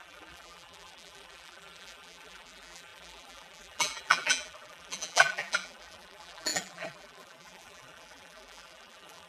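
Squid and vegetables frying in a nonstick pan with a low, steady sizzle. From about three and a half to seven seconds in, a wooden spatula knocks and scrapes against the pan in a quick cluster of sharp strokes as the stir-fry is tossed.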